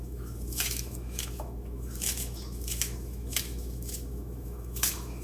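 Thick peel of a green banana being pried and torn off by hand, a series of short crisp snaps and crunches spaced irregularly, over a steady low hum.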